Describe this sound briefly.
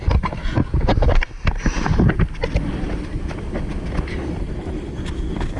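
Wind buffeting an action camera's microphone as a steady low rumble.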